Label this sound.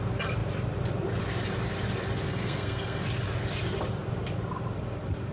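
water tap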